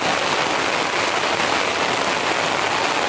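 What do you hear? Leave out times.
Steady rain falling on thatched roofs and the ground: an even hiss that holds at the same level without letting up.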